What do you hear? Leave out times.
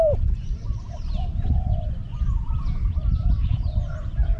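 Spotted dove cooing.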